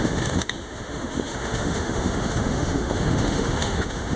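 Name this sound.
rain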